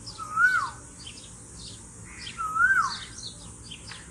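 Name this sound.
koel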